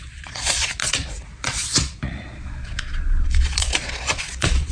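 Oracle cards being handled and slid one over another in the hand, with a few faint sharp clicks from the card edges and a soft low rumble around three seconds in.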